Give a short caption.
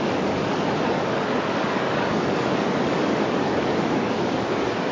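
Sea surf on a beach: waves breaking and washing in as a steady rush of noise.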